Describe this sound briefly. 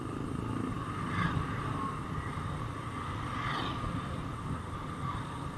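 Motorcycle engine running and street traffic heard while riding, a steady low rumble with several louder swells.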